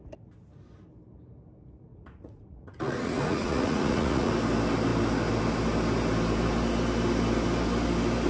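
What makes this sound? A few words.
blender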